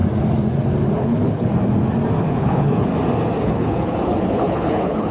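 A pack of winged sprint cars racing around a dirt oval, their V8 engines running together in a loud, steady, rough drone.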